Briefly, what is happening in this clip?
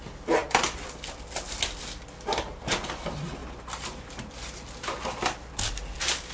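Trading cards and a clear rigid plastic card holder handled by gloved hands: irregular clicks, taps and short rustles as cards are slid into the holder, set down on the table and leafed through.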